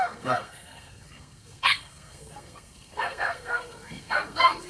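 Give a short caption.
Phu Quoc ridgeback puppy yipping and whimpering.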